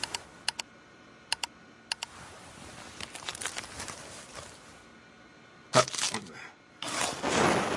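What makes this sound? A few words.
computer mouse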